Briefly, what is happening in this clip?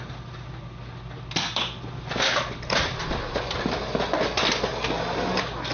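Scattered sharp clicks and knocks, about eight at irregular intervals, as a player moves through a house carrying a Nerf dart blaster. A low steady hum runs underneath.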